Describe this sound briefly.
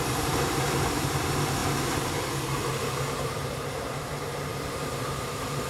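Newly installed gas furnace running on its first firing, its gas burners burning with a steady rushing noise over a low hum.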